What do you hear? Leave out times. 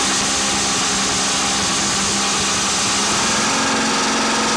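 Ferrari 333 SP's naturally aspirated 4.0-litre V12 race engine, just started and clearing its throat.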